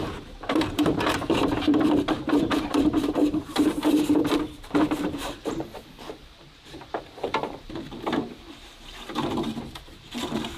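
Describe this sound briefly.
Green bamboo poles knocking and scraping as bamboo crossbars are worked through holes cut in bamboo posts.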